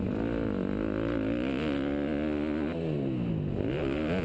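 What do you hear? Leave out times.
KTM 250 SX-F motocross bike's single-cylinder four-stroke engine, revving hard and dropping back again and again as the bike accelerates down the straights and shuts off for turns and jumps, heard from a helmet-mounted camera.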